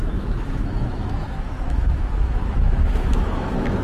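Outdoor background noise: a low, uneven rumble with a few faint clicks about three seconds in.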